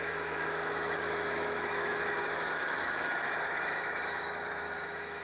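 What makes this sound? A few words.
tractor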